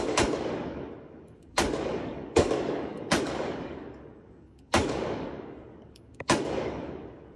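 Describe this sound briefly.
Glock 43x 9mm pistol firing at an indoor range.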